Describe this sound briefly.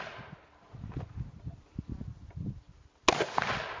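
Strings of rapid gunshots from an AR-style carbine, several quick shots in each string.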